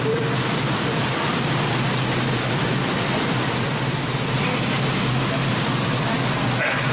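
Meat sizzling on a hot tabletop barbecue grill plate: a steady hiss with a low steady hum underneath.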